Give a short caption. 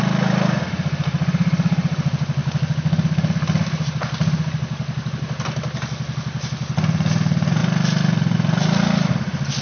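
ATV engine running at low speed, revving up in repeated bursts as the quad crawls over rocks.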